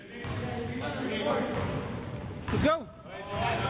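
Basketball bouncing on a hard gym floor under indistinct chatter from the players, with one louder call about three seconds in.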